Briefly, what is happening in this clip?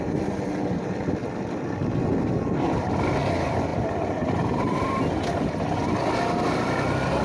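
Motorcycle engine running while riding, with wind rushing over the microphone.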